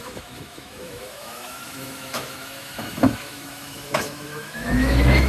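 Side-loader garbage truck's hydraulic arm setting an emptied wheelie bin back down at the kerb, with three sharp clunks. About four and a half seconds in, the truck's diesel engine gets much louder and rises in pitch as the truck pulls away.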